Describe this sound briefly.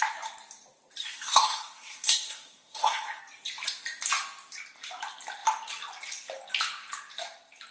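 Water being splashed and swished by hand in a container, in irregular clusters of small splashes and trickles with a few short pauses.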